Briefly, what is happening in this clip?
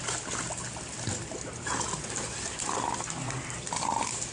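Dogs splashing and paddling in a swimming pool after a skimmer net, with scattered splashes and clicks of water.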